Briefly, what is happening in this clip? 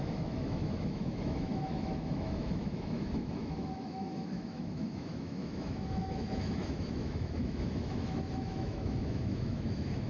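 Container freight train hauled by a JR Freight EF210-300 electric locomotive passing close by at speed: a loud, steady rumble of wheels on rail.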